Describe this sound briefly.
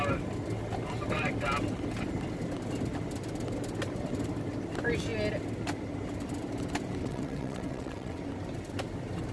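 Semi truck's diesel engine drone and road noise heard from inside the cab on a gravel road, with scattered sharp clicks and rattles.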